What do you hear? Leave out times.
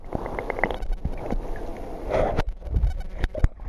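Surf water heard through a microphone held underwater: a muffled, low rumbling churn of moving water with a few sharp clicks and knocks.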